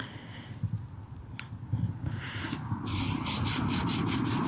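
Fingers rubbing dirt off a small dug-up metal find, a tiny piece of jewelry, to show its markings. A couple of faint clicks, then from about three seconds in a quick scratchy rubbing of about five strokes a second.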